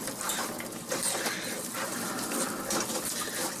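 Wire whisk stirring a thick melted chocolate and butter mixture in a stainless steel pot: a soft wet scraping, with a few light clicks of the whisk against the pan.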